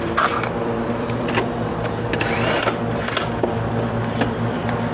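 Clicks and knocks of a scooter's plastic front body panel and its screws being handled and fitted, with a short whirr of a cordless screwdriver a little past halfway, over a steady low hum.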